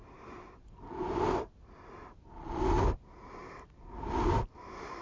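Heavy, rasping breathing in a slow rhythm: a louder breath about every one and a half seconds, with quieter drawn breaths between.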